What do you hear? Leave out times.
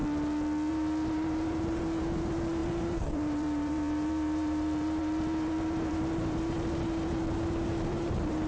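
Onboard sound of a Radical SR3 race car's motorcycle-derived four-cylinder engine at speed.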